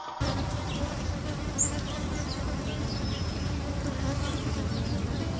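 Many honeybees buzzing steadily, starting abruptly about half a second in.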